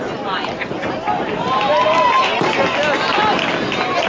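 Voices of players and spectators calling and shouting, with one sharp crack about two and a half seconds in: a bat hitting the baseball.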